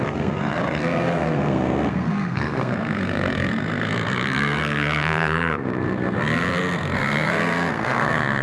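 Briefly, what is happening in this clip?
Several racing quad ATV engines revving together, their overlapping pitches rising and falling as the riders throttle up and back off around the track and over the jumps.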